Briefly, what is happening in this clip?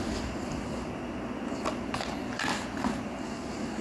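Cardboard-and-plastic blister cards of Hot Wheels cars being handled and turned over: scattered light clicks, taps and crinkles in small clusters.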